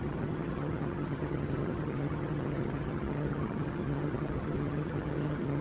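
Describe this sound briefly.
Steady rushing cabin noise of a Boeing 787-9 airliner in cruise, mostly low rumble from airflow and engines.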